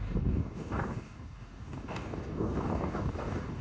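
Wind buffeting the microphone outdoors, an uneven low rumble, with a faint click a little after two seconds in.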